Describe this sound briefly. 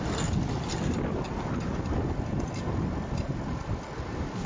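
Wind buffeting the microphone of a camera carried on a moving bicycle, a steady low rumble that rises and falls unevenly.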